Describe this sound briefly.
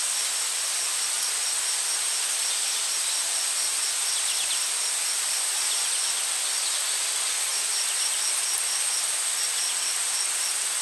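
Insects chirping in quick repeated trains over a steady high hiss, with a faint bird chirp now and then.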